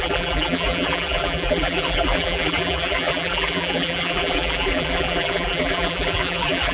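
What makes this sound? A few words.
rain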